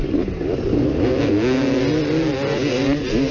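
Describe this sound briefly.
Kawasaki KX250 dirt bike engine heard close up from the rider's own bike, revving hard and dropping back again and again as it accelerates and shifts through the gears. A few sharp knocks come through over the engine.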